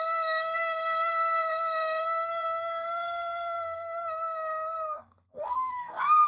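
A child's long scream, held at one high pitch for about five seconds, acting out a plush toy's fall; it breaks off and two shorter yells follow, each swooping up then falling away.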